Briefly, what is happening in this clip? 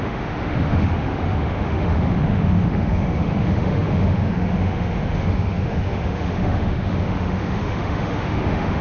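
Wind blowing on the microphone: a steady low rumble with a rushing haze, over the sound of open sea water.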